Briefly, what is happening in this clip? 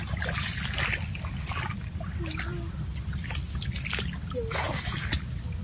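Water splashing and trickling, with irregular crackles of leaves and branches brushing close by, and a few faint voice sounds.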